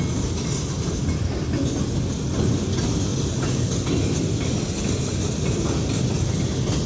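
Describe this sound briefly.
A Kansas City Southern de México freight train's open-top gondola cars rolling past in a steady, loud rumble, with scattered clicks as the wheels cross rail joints.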